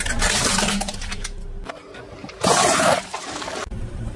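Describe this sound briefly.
Car tyres rolling over and crushing objects in a run of short separate clips: a wet squishing and scattering of water beads.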